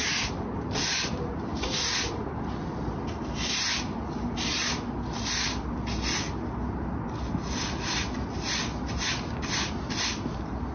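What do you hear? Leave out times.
Hard-bristle push broom sweeping dirt and debris across concrete paving stones.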